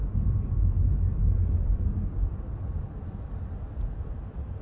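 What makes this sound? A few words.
rumble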